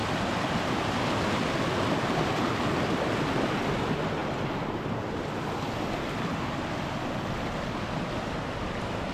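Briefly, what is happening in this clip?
Mountain river rushing steadily: an even, unbroken water noise.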